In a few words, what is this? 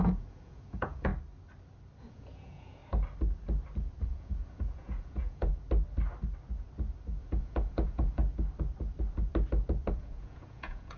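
rubber stamp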